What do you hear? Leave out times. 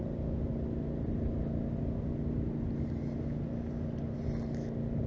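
A steady low motor hum, like a boat or vehicle engine running, with a few faint rustles from a rope being hauled in by hand.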